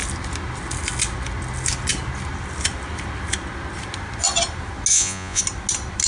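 Metal garlic press crushing garlic cloves, its metal parts giving sharp clicks at irregular intervals, coming faster in the last few seconds as a knife scrapes the pressed garlic off the press.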